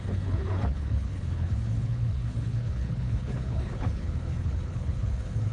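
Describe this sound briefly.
Steady low rumble of a car driving on a snow-covered road, heard from inside the cabin: engine and tyre noise.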